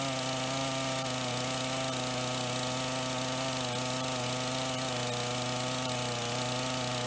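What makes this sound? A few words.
chainsaw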